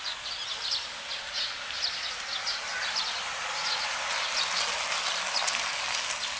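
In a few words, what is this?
wildlife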